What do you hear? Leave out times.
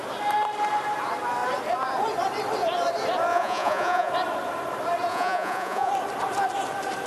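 Many overlapping voices shouting and chanting continuously, some calls held long.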